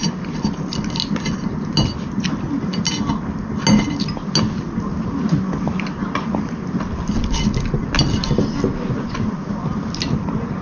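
Chopsticks tapping and picking at a ceramic plate and bowls during a meal, with irregular light clinks of tableware. The sharpest knocks come right at the start and about three and a half seconds in.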